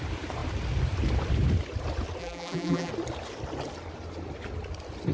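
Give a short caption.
Wind buffeting the microphone.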